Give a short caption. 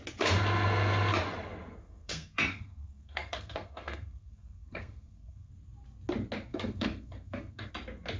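Clicks and knocks of metal tools and parts being handled on a milling machine's vise.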